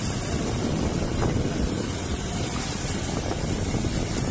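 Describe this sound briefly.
Motorcycle running along at a steady pace, heard as a loud, even rush of wind buffeting the microphone of a phone held by the pillion passenger, with the engine running underneath.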